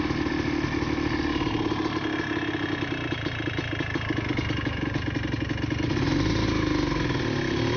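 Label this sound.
ATV engine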